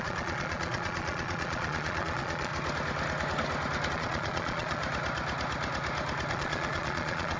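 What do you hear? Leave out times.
Single-cylinder diesel engine of a Kubota two-wheel walking tractor running under load while it tows a trailer, with a rapid, even beat.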